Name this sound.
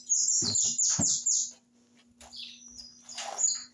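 bird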